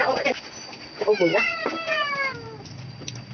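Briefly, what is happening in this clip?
A domestic cat meowing repeatedly.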